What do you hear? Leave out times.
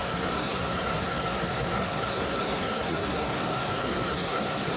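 Used 2016 Mack MP8 inline-six diesel engine running steadily on a test stand, out of its truck, with a steady high whine over the engine's running.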